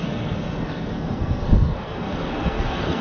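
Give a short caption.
A golf cart driving along a sandy road, a steady rumble of tyres and motion with wind buffeting the microphone.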